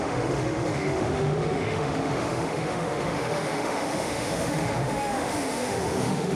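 Several dirt late model race cars' V8 engines running hard at race speed, a loud, steady racket that rises and falls in pitch as the cars pass.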